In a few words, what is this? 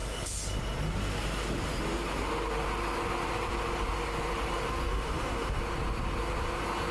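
train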